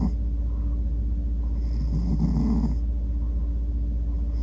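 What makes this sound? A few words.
cat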